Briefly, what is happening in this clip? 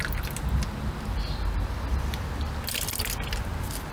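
Gasoline draining from the injectors of a removed fuel rail into a plastic tub.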